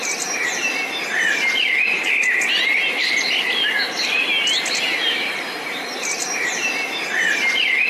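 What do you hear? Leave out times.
A chorus of small birds chirping and twittering, with many quick high calls overlapping.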